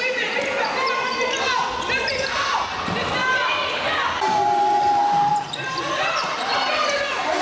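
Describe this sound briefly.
Live handball play in a reverberant sports hall: the ball bouncing on the wooden court, shoes squeaking, and players and crowd calling out.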